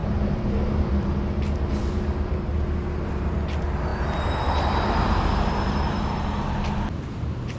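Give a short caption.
A heavy vehicle's engine running close by.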